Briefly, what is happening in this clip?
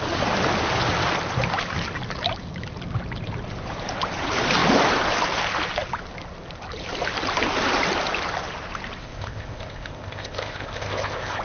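Ocean surf breaking on a beach and washing up the sand.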